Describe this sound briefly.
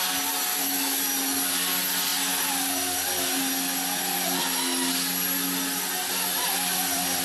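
Blade mCP X brushless micro RC helicopter in flight: a steady buzzing whine from its motors and rotors that swells briefly several times as it manoeuvres.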